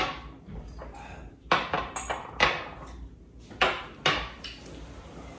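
A handful of short, sharp knocks and clinks of small glasses being set down on a table after a round of tequila shots, about six in all, spread over several seconds.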